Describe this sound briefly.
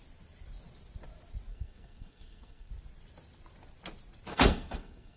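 A new aluminium door lock pin being screwed onto the threaded lock rod of a Maruti 800 door, with faint scraping and handling.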